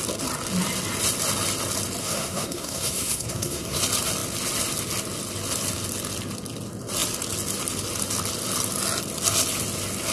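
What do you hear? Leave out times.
Thin plastic disposable gloves crinkling and rustling as hands knead and poke holes in a raw whole chicken.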